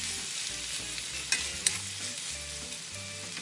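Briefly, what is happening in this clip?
Beef tripe and liver sizzling as they stir-fry in a nonstick wok.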